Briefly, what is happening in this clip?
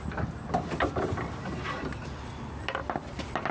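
Hammer tapping on a CV axle during replacement: about eight sharp, irregularly spaced knocks.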